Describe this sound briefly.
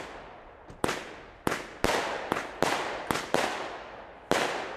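Albert 'Purple Haze' 100-shot, 20 mm firework battery firing in rapid succession.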